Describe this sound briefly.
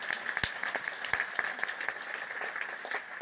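Theatre audience applauding, many hands clapping densely and steadily.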